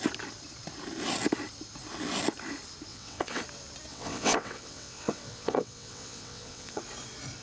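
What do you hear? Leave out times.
Cleaver knocking on a wooden chopping board as galangal root is sliced.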